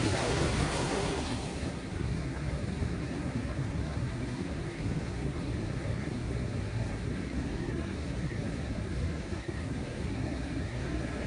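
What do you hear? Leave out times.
River water pouring over a low weir and churning in the pool below, a steady rushing noise.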